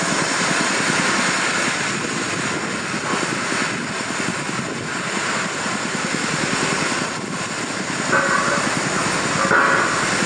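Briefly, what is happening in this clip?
Heavy diesel construction machinery working: a steady engine din.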